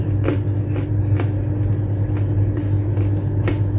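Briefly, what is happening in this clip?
Chewing raw carrot close to the microphone: irregular sharp crunches all through, over a steady low hum.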